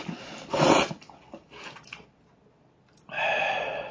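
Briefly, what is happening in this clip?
A person slurping instant ramen noodles in repeated short bursts, with chewing in between.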